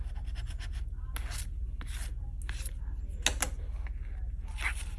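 A metal scratching tool scraping the coating off a scratch-off lottery ticket in short, irregular strokes, over a low steady hum.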